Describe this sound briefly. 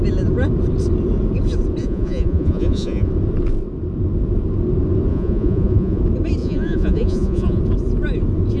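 Steady road and engine rumble of a car driving at speed on an open country road, heard from inside the cabin.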